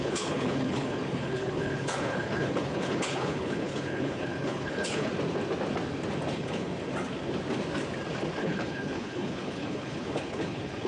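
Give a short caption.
Freight cars of a long mixed train rolling past: a steady rumble of steel wheels on rail, irregular clicks as wheels cross rail joints, and a thin, steady high squeal.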